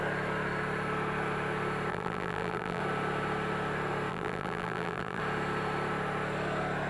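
Small portable generator running at a steady speed: a constant, even hum with a fixed pitch and no change in load.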